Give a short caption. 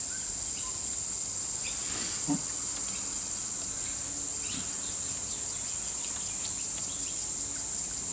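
Steady, high-pitched drone of an insect chorus in the garden.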